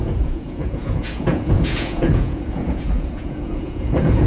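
Running noise inside a moving passenger train carriage: a constant low rumble with irregular knocks and rattles from the wheels and the carriage body.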